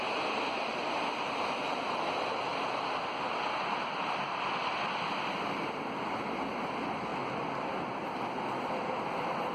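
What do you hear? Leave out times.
A loud, steady, wind-like rushing noise that does not change.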